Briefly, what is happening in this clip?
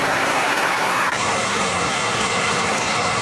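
Steady rain falling, a dense even hiss.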